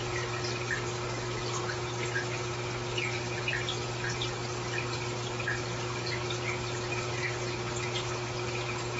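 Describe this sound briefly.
Aquarium water sounds.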